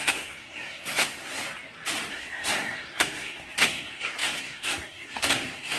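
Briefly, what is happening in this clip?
Hand-held grass broom swept in quick strokes over a threshing machine's metal body and feed opening, brushing off chaff and dust.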